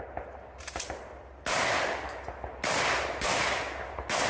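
Shotgun firing four shots in quick succession, roughly a second apart or less, the first coming a little over one and a half seconds in, each blast ringing briefly before the next.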